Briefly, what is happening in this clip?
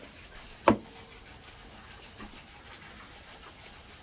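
A few sharp knocks as things are set down on a wooden worktable.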